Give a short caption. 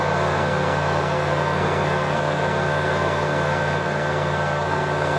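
Flight Design CTLS light aircraft's Rotax 912 flat-four engine and propeller running steadily in flight, heard inside the cockpit.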